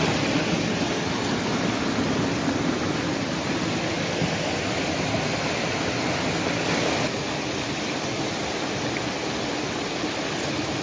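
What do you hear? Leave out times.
Shallow rocky river rushing steadily.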